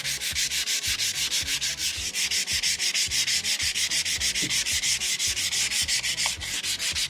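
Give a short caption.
Sanding block with sandpaper rubbed by hand over a flat pine board, in quick, even back-and-forth strokes that make a steady rhythmic scratching. This is smoothing of the board's face, worked until a pencil mark drawn on it disappears.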